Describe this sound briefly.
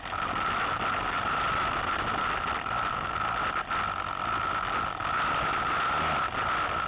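Motorcycle engine pulling under load up a steep trail, loud and close.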